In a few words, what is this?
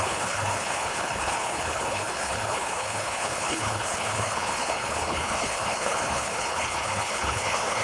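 blower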